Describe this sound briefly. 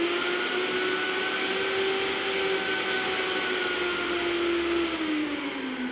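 Philips HL7756/03 mixer grinder's motor switched on with no jar fitted.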